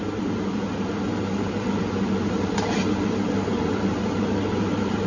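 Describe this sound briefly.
Steady low hum.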